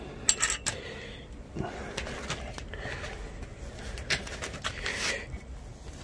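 Two light clicks a little under half a second in as a steel hook is worked into the steel tube of a hammock stand, then soft handling noise.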